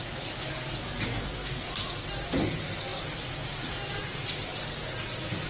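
Steady hiss of running water in a sink, with a few sharp clicks and one dull knock about two and a half seconds in.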